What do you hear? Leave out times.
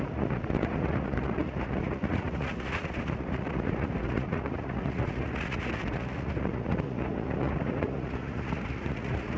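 Motorcycle riding at speed.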